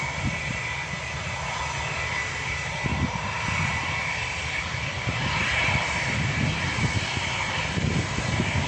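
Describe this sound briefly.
Jet airliner engines running on the airfield.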